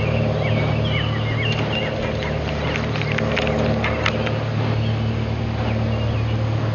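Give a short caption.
Small birds chirping over a steady low hum.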